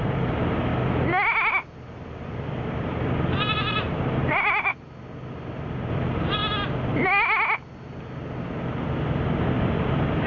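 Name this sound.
goat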